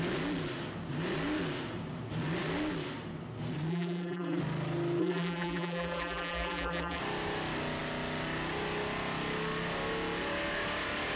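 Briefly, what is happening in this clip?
A 632-horsepower 427 small-block Chevy V8 with a four-barrel carburettor runs on an engine dyno. It is blipped a few times.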